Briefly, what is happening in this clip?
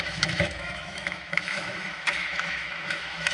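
Ice hockey play: skate blades scraping the ice, with several sharp clacks of sticks and puck.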